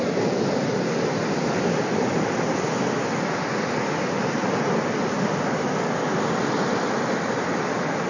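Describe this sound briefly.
Ocean surf breaking and washing up a sandy beach: a steady rush of water that swells, eases off.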